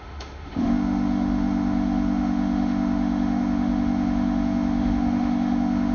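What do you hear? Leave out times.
A standing Blackpool Balloon double-deck tram's on-board machinery running with a loud, steady hum of several fixed pitches.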